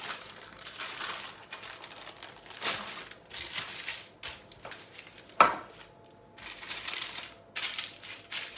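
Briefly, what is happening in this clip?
Baking parchment rustling and crinkling in several bursts as a pizza on it is moved onto a metal baking tray and the paper is handled.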